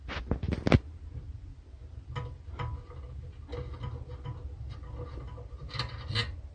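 Fingers handling the cold boiler fittings of a Wilesco D16 model steam engine before it is fired. A few sharp clicks and a knock come about a second in, then small scattered clicks and light metal rubbing as the safety valve is unscrewed.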